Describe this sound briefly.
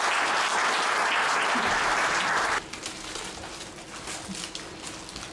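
Congregation applauding.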